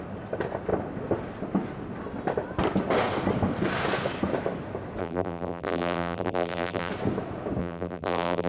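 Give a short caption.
Distant fireworks going off in a steady barrage.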